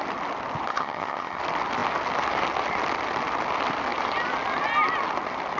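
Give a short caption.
Outdoor youth football match ambience: scattered distant shouts from players and spectators over a steady hiss.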